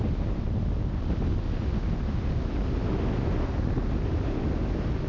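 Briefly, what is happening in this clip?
Wind rumbling on the microphone over the steady wash of open-sea waves, with a faint steady hum underneath.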